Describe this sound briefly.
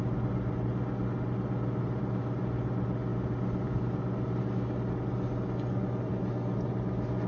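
Steady low machine hum, constant in pitch and level.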